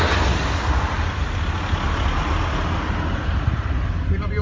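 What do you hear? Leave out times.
Steady road and engine rumble heard from inside a moving car, with passing traffic.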